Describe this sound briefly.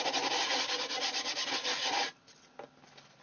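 Steel wool scrubbing rust off a painted metal cabinet panel in quick back-and-forth strokes.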